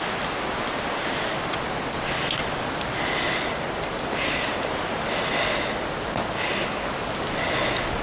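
Steady outdoor hiss, with faint high chirps recurring about once a second from a couple of seconds in, and one sharp knock about six and a half seconds in.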